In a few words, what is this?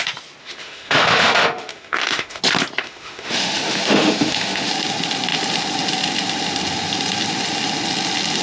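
frying pan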